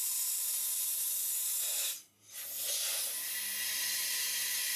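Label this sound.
air blow gun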